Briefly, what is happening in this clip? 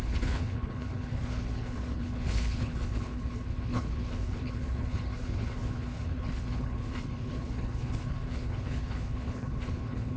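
Cabin noise on the upper deck of a Scania double-decker coach under way: a steady low rumble of engine and tyres with a steady hum, and a few short clicks from the interior.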